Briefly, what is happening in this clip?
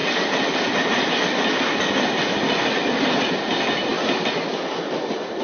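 Freight train of tank wagons rolling past, wheels clattering over the rail joints with a steady high tone over the noise.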